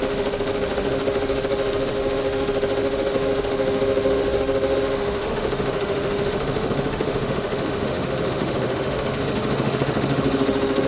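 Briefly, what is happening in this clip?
Helicopter in flight, its engine and rotor running at a steady drone heard from inside the cabin.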